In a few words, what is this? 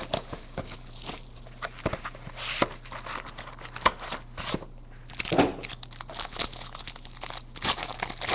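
card wrapper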